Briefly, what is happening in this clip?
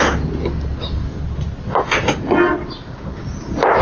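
Hands folding a gauze-wrapped herbal leaf poultice and pressing it on a metal tray: scattered light clicks and knocks of the tray and hands against the table, with cloth handling.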